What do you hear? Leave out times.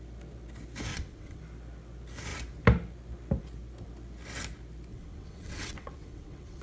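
Kitchen knife cutting carrot sticks into small dice on a wooden cutting board.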